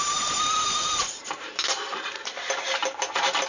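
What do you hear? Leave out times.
Small electric screwdriver whining in several short runs as it drives screws into 3D-printed plastic chassis rails.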